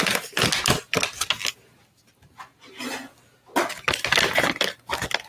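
A snack package crinkling and tearing as it is pulled open by hand: a run of crackles for nearly two seconds, then another run about four seconds in.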